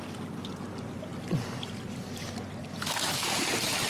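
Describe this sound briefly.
Water splashing as a hooked zander thrashes at the surface next to the bank.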